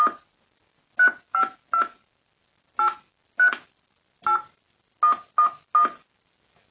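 Push-button telephone being dialled: ten short keypad tones (DTMF), tapped out in small uneven groups with pauses of up to a second between them.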